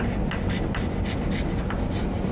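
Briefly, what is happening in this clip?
Chalk writing on a chalkboard: faint, irregular taps and short scratches as the chalk strikes and drags across the board.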